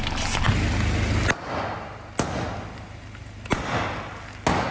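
Puffed-up sealed plastic toy packets bursting one after another under a slowly rolling car tyre: about six sharp pops in five seconds. A low rumble runs under the first second and a half.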